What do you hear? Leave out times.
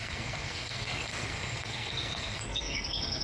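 Wild birds calling over a steady outdoor background hiss: a few short chirps early on.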